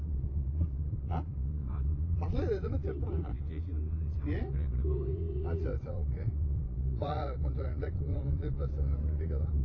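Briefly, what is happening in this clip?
Steady low rumble of a car in motion heard from inside the cabin.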